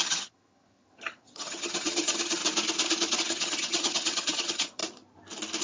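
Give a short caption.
Carrots being grated by hand on a stainless steel box grater: a fast, rhythmic rasping of strokes, in stretches broken by several brief gaps.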